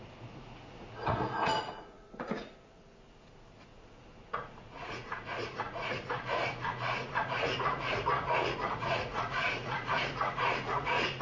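A few sharp knocks, then from about halfway a spokeshave shaving wood off the sides of an axe handle in quick repeated strokes. The handle is being trimmed because it sits too tight in the axe head's eye.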